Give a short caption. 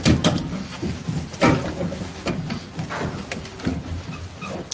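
Metal suspension parts knocking and clicking as a coilover and lower control arm are handled and worked into place by hand.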